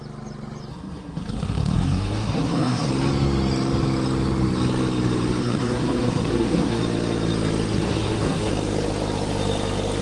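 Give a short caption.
Kubota compact tractor's diesel engine running while it drives a rotavator through the soil.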